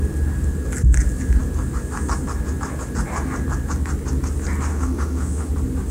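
Baby rabbit chewing chopped raw vegetables: a rapid run of small crunching clicks. A low thump about half a second in.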